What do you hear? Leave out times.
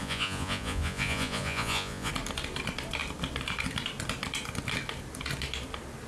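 Steady fast typing on a small split mechanical keyboard with Kailh Choc Brown low-profile switches and low-profile keycaps in a 3D-printed case: a rapid, continuous run of light key clicks with a couple of brief pauses.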